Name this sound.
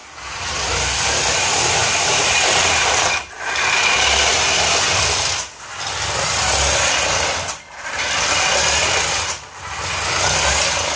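toy motor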